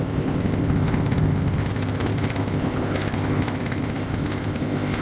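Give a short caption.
RotorWay Exec 162F kit helicopter running close by: its flat-four piston engine and main rotor make a steady hum over a rushing wash of rotor noise while it hovers low and sets down.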